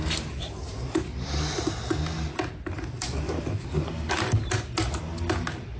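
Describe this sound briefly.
Irregular small clicks and taps of hand tools, such as pliers, against the small plastic and metal parts of an RC car's CVD axle as it is worked apart, over a faint low hum.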